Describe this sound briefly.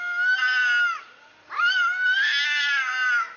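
Two cats caterwauling in a standoff.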